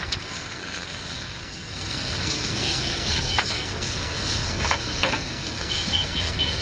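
Steady construction-site machinery noise with a few sharp metal knocks, and a rapid high-pitched warning beeper of the kind fitted to cranes and site vehicles, sounding for about a second midway and again for about two seconds near the end.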